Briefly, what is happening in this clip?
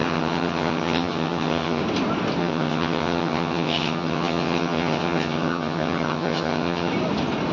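Loud, steady rushing of a mountain torrent in the gorge below.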